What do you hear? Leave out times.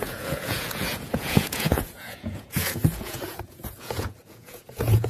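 Handling noise as a hanging Halloween reaper decoration is pulled out of its cardboard box: irregular rustling and crinkling of its thin black robe and packaging, with knocks against the box.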